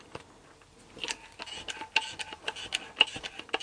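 Light, irregular clicking from a handheld hydraulic crimping tool being worked, starting about a second in, with a cable shoe set in its crimping jaws.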